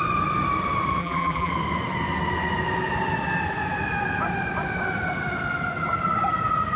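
Fire truck siren wailing, its pitch sliding slowly downward and beginning to climb again near the end, over a low rumble of street traffic.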